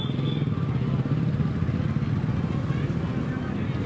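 A steady engine running with a low, fast-pulsing hum, with people's voices mixed in.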